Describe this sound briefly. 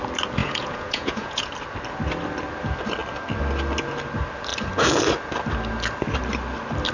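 A person biting and chewing a chicken sub sandwich on cheddar cheese bread, close to a tabletop microphone, with many small wet mouth clicks.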